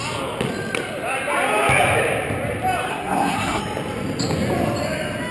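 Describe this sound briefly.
Basketball game sounds in an echoing gym: a ball bouncing on the hardwood court with players' and spectators' voices.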